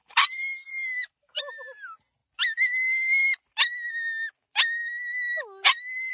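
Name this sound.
dog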